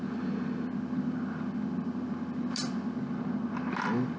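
Two sharp clicks of small plastic Lego pieces being handled, one a little under three seconds in and one about a second later, over a steady low background hum.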